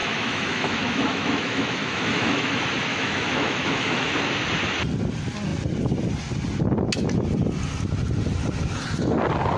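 Storm wind and heavy rain as a dense, steady rush, cutting off suddenly about four and a half seconds in. Then gusts of wind buffeting the phone's microphone in a dust storm, with a sharp click about six and a half seconds in.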